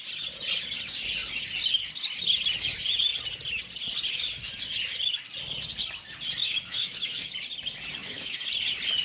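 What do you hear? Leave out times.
A large flock of budgerigars chattering with dense, unbroken high chirping, with wings fluttering now and then as birds hop about while feeding.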